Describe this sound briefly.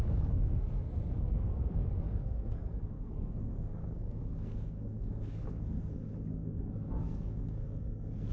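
Wind on the microphone and choppy water around a small fishing boat: a steady low rumble with a faint steady hum under it and a few faint ticks.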